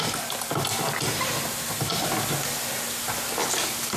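Scattered light clicks and knocks as hands work a new side mirror and its mounting nut into place inside a car door.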